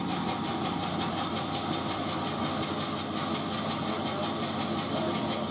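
Grizzly G0513X2 band saw running steadily with no wood being cut, a constant motor and blade hum with a fine, even flutter.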